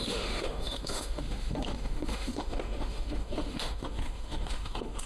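Close-miked mouth sounds of eating cooked snails: a short suck at the start as meat is drawn from a shell, then chewing with many quick wet clicks and smacks.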